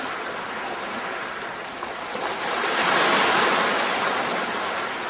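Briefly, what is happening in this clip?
Ocean surf.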